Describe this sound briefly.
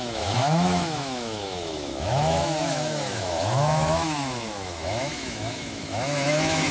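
Two-stroke chainsaw running steadily at low speed.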